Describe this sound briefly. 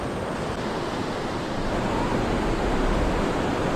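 Fast mountain creek rushing over rocks and through rapids: a steady, even wash of flowing water.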